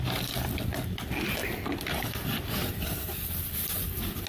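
Dog rummaging with its head inside a cardboard box: faint, scattered rustles, scrapes and light taps of cardboard and packing paper.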